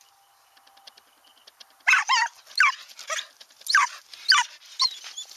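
An animal's high whining yelps: about six short cries, each falling in pitch, starting about two seconds in.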